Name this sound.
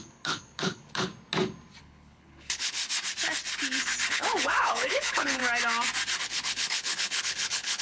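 hammer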